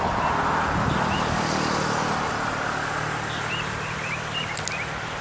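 Outdoor ambience: a steady rushing background noise with a low hum, small birds chirping faintly in the distance, and two sharp clicks close together about five seconds in.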